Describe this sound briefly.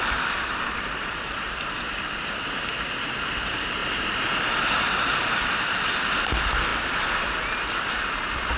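Whitewater rapid rushing past a kayak in a steady roar of moving water, with a few sharp splashes and knocks as waves and the paddle strike the boat.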